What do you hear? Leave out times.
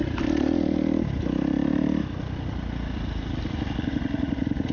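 KTM four-stroke motorcycle engine running as the bike is ridden, the throttle opening and closing again and again, with scattered knocks and clatter.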